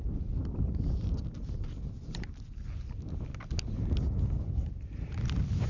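Wind buffeting a handheld camera's microphone, a steady low rumble, with a few scattered clicks and footfalls as the camera is carried on a walk.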